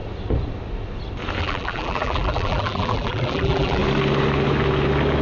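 A car door shuts with a thud about half a second in, then a Hyundai crossover pulls away and drives past, its engine humming under the hiss of tyres on a wet road.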